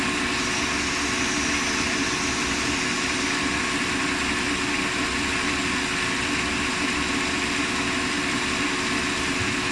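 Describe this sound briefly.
CNC router with a 9 kW air-cooled HQD automatic-tool-change spindle: a steady machine hum.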